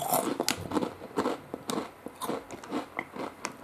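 Potato crisps being chewed: a run of quick, irregular, crackly crunches.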